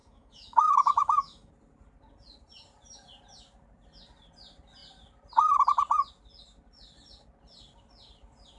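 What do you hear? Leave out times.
Zebra dove (perkutut) cooing.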